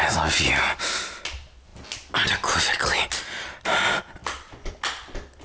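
A man's close-miked breathy whispering and gasps: several heavy breaths and breathy vocal sounds in a row, without clear words.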